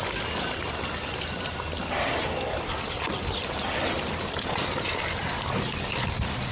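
Coconut milk pouring from a bowl into a pot of simmering chicken curry at the start, then a wooden spoon stirring the curry, with several sharp knocks of the spoon against the metal pot.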